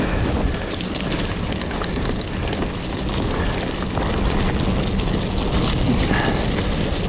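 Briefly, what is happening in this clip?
Cube Stereo One 22 Race mountain bike ridden over a wet, muddy trail: a steady rush of tyre and wind noise on the action camera's microphone, with the bike's frame and drivetrain clattering over the bumps.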